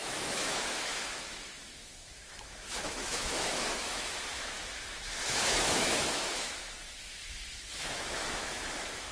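Sea surf washing onto a beach, swelling and ebbing every two to three seconds, with water splashing as a swimmer comes in and wades out through the shallows.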